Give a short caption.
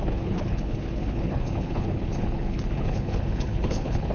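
A car driving along a rough, rutted dirt road, heard from inside the cabin: a steady low rumble of engine and tyres, with frequent small knocks and rattles as it goes over the bumps.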